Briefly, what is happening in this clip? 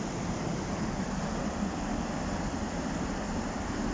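Steady rush of white water pouring over a small waterfall on the River Lyd.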